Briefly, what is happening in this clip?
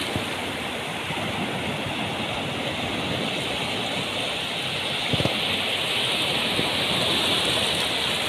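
Ocean waves washing onto a beach.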